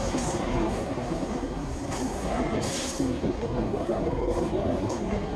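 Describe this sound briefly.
Freight train of boxcars and autorack cars rolling past at close range: a steady rumble of steel wheels on rail, with clickety-clack and frequent short, sharp high-pitched squeals and clanks from the cars.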